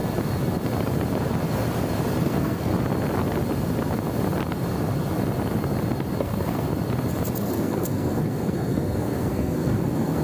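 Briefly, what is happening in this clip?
Steady rush of wind and airflow over the onboard camera microphone of a Mini Talon fixed-wing FPV plane in flight.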